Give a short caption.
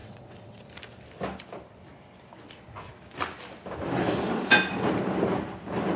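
Gloved hands wrapping and pressing a sheet of warm hard candy around a thick candy log on a work table.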